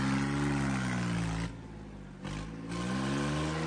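Farmtrac 45 tractor's three-cylinder diesel engine being revved, blowing out through a tall upright exhaust stack. The revs are high at first and fall off about one and a half seconds in, then climb again and hold.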